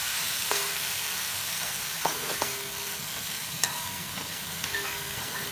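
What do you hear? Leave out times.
Pork and julienned ginger sizzling steadily in a hot wok while a metal spatula stirs them. The spatula knocks against the wok several times, each knock leaving a brief metallic ring.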